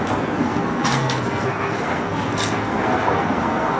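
Steady low background noise with a few faint, light clicks about a second in and again past halfway.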